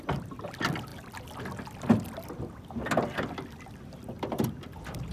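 Lake water lapping and splashing against the hull of a small john boat, with several soft splashes at irregular intervals.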